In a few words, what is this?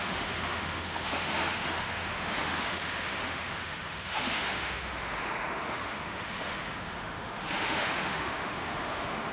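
waves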